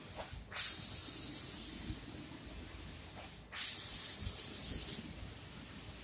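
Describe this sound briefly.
Automatic spray-painting machine's gun spraying the finish coat.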